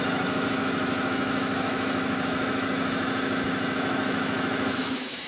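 Automatic bottle labelling machine running with a steady motor hum. About five seconds in, a loud hiss starts suddenly and the hum drops away.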